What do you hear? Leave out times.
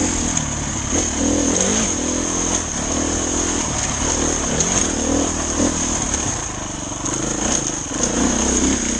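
Dirt bike engine running while being ridden, its pitch rising and falling over and over as the throttle is opened and rolled off.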